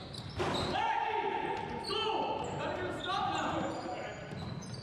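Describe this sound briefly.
Basketball bouncing on a hardwood gym floor during play, with players' voices calling out across a large gymnasium.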